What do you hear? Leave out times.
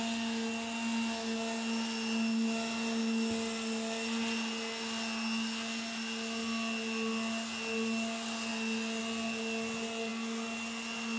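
Corded electric hand sander running at a steady speed with an even hum and hiss as its pad is worked back and forth across bare hardwood floorboards.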